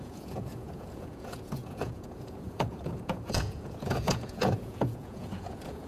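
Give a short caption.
Scattered light clicks, taps and rustles of plastic and wiring as a turn signal combination lever is fed up into a steering column and fitted into place.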